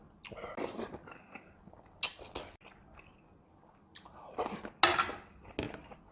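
Close-up eating sounds: a man chewing and smacking on a mouthful of sausages and ramen, with a few sharp clicks and clinks of a metal spoon and chopsticks against a stainless steel meal tray.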